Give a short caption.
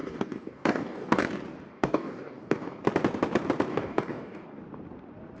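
Fireworks going off in a dense, continuous barrage of bangs and crackles, with a low rumble under them.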